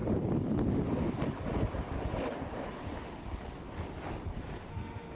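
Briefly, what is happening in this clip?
Wind rushing over the camera's microphone during a ski run downhill, mixed with the steady scrape of skis sliding on snow.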